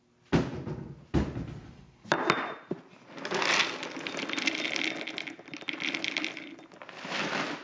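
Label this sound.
parrot pellets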